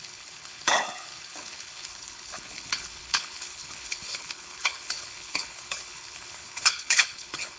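Metal spatula scraping and knocking against a stainless steel pan while stir-frying crushed chicharon with onions and chilies, over a light frying hiss. One ringing metal clang about half a second in, and a run of louder scrapes near the end.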